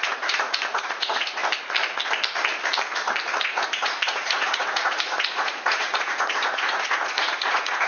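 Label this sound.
applause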